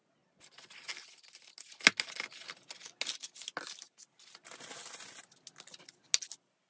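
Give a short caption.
Handling noises of a cardboard pizza box and food: scattered light clicks, rustles and tearing as a slice is pulled away.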